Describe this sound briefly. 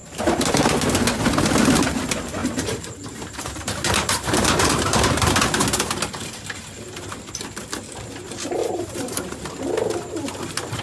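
A loft full of Sialkoti pigeons cooing.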